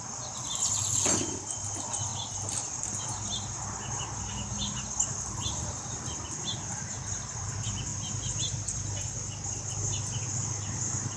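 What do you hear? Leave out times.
Outdoor summer ambience: a steady high drone of insects, with scattered short bird chirps.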